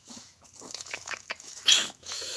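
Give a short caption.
Bubble wrap and a yellow padded paper mailer being handled and pulled apart by hand: irregular crinkling and crackling.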